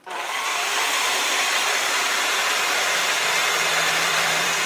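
A steady, loud whooshing machine noise, like rushing air from a motor, starting abruptly a moment in and running evenly throughout, with a faint low hum underneath.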